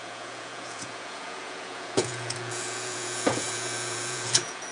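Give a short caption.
Portable induction cooktop tried with an aluminium CanCooker Jr pot.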